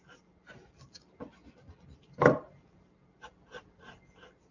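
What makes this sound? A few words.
pencil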